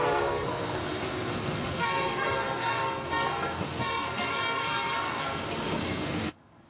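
Norfolk Southern diesel locomotives passing close at speed with heavy rumble and rail noise, the air horn sounding. Its pitch falls as the lead unit goes by, then two long steady blasts follow. The sound cuts off abruptly near the end, leaving a much fainter background.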